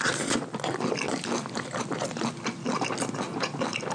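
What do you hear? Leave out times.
Close-miked, messy eating: wet chewing and lip-smacking of food dripping with cheese sauce, a dense run of sticky clicks and crackles.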